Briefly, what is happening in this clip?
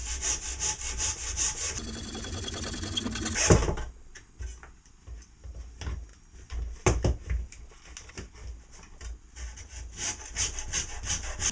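Hacksaw cutting through the plastic handle of a cordless drill in steady back-and-forth strokes.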